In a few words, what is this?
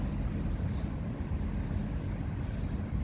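traffic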